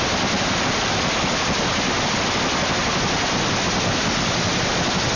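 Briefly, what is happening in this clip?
8,000-horsepower drag-racing engine running, so loud that it overloads the recording into a steady, distorted roar with no breaks.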